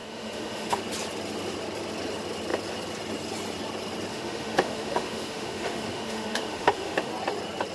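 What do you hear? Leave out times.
Cleaver chopping poached chicken on a round wooden chopping block: sharp, irregular knocks over a steady background din.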